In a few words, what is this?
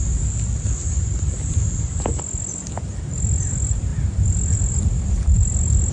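insect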